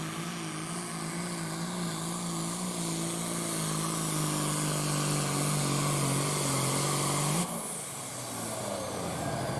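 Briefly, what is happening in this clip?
Farm tractor's diesel engine working at full load as it pulls a weight-transfer sled.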